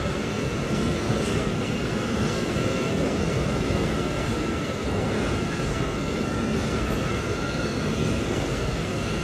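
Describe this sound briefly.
Freight train of tank wagons rolling past: a steady rumble of wheels on rails, with steady high ringing tones held over it.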